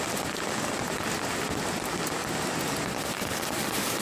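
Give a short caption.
Steady rain with many separate drops tapping on a surface.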